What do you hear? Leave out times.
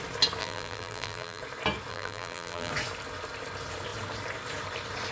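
Chicken pieces sizzling steadily in yogurt sauce in a stainless steel pot, with a few light knocks and scrapes of a slotted spoon stirring them.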